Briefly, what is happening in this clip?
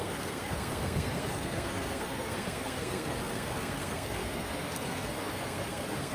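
Heavy rain falling steadily, a dense, even hiss.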